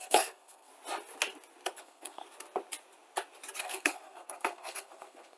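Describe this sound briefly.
A cardboard plastic-model kit box being handled and opened on a desk: scattered light taps, scrapes and rustles.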